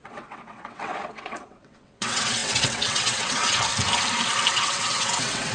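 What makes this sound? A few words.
water tap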